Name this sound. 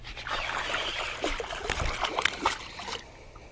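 fish splashing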